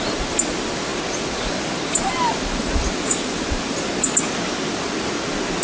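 Steady rush of flowing river water, with short sharp high ticks about once a second, two close together about four seconds in, and a faint brief chirp about two and a half seconds in.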